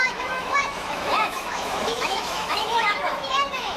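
A group of people calling out and shouting over one another in excited, high-pitched voices, with no single voice standing out.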